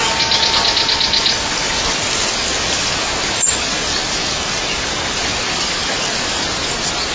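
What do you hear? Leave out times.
Birds chirping over a steady background hiss.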